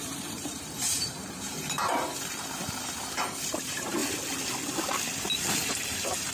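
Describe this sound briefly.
Water splashing over an elephant being bathed, in a string of irregular splashes over a steady wash of running water.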